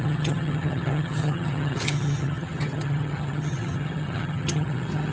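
Motorboat engine running steadily with a low drone, over a wash of water and wind noise, with a few short ticks scattered through.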